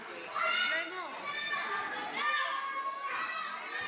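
Children in a crowd of spectators shouting and chattering, high-pitched voices calling out in several bursts.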